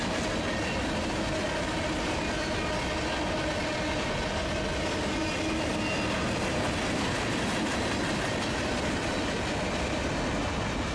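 Freight train cars rolling past at close range: a steady rumble of steel wheels on the rails.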